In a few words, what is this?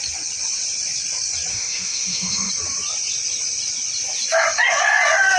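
rooster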